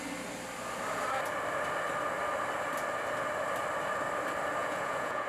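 Steady hiss of steam escaping from the rice steamer, with a continuous machine hum under it, a little louder after about a second.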